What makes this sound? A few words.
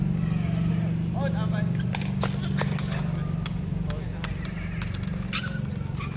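takraw ball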